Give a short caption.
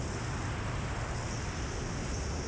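Loud, steady wind rushing over a GoPro camera's microphone in wingsuit freefall, a dense buffeting noise heaviest in the low end.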